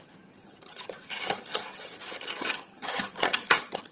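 Stiff painted paper flaps of a Dylusions art journal being folded shut and pressed flat by hand: paper rustling and rubbing starting about a second in, with a few sharper flaps and slaps near the end.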